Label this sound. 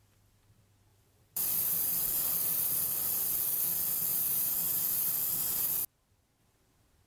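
spray nozzle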